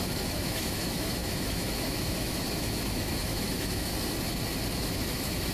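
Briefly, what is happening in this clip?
Steady cabin noise of an Airbus A320neo airliner in flight on approach, heard from a seat over the wing: a constant engine and airflow rush with a thin, steady high whine above it.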